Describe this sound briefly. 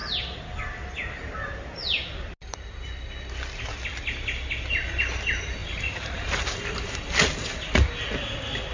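Outdoor ambience with birds calling.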